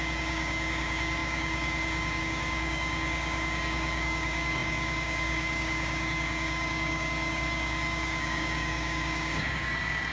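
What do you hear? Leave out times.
Skip-loader truck's diesel engine idling steadily.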